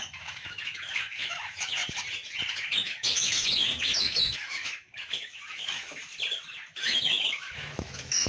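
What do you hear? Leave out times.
A colony of budgerigars chattering and chirping, with wings flapping.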